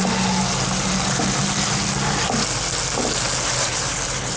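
Chicken pieces in ketchup sauce sizzling gently in a non-stick frying pan on a low flame, with a wooden spatula knocking against the pan about four times. A steady low hum runs underneath.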